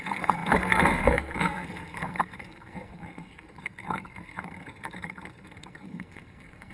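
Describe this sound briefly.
Kayak paddling: occasional knocks and splashes of the paddle near the hull.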